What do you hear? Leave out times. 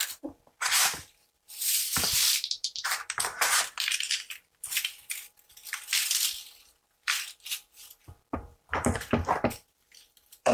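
Straw broom swishing across the floor in repeated, irregular sweeping strokes, with a few short knocks between them.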